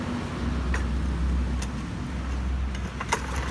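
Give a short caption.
Used Kubota GS160 single-cylinder petrol engine test-running: a steady low hum.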